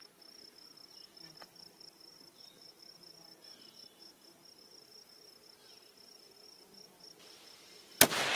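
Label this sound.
rifle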